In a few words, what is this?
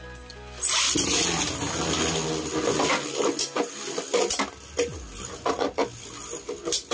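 spinning top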